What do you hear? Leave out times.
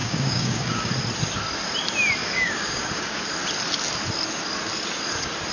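Steady high insect chorus of crickets.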